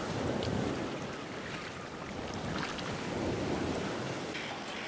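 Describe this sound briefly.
Sea waves washing, surging and falling back in slow swells.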